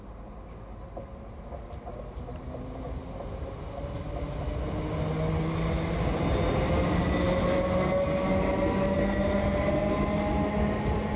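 Class 321 electric multiple unit running past close by: wheels rumbling on the rails under a whine of several steady tones, growing louder to a peak about seven and a half seconds in.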